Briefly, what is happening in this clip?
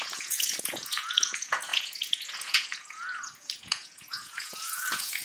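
Chopped onions sizzling and crackling in hot oil in an iron kadai.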